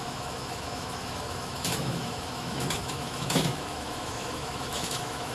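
Ceiling fan running at high speed with a steady whir, with a few sharp clicks and knocks about one and a half, two and a half and three seconds in.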